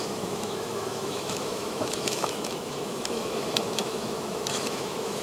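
Honey bees humming steadily on a brood frame held up from an open hive, an even low drone with a few faint ticks.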